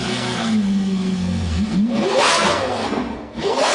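Lamborghini Aventador's V12 engine running at a steady note, then revved hard twice: the pitch climbs sharply and falls back about two seconds in, and again near the end.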